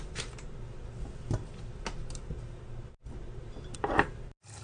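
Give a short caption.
Kitchen prep of chia seed water.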